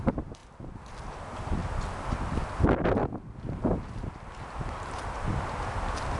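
Footsteps on a paved, partly snowy sidewalk as the person holding the camera walks: irregular thumps and scuffs, strongest in the first half. Wind on the microphone adds a steady rush and rumble in the second half.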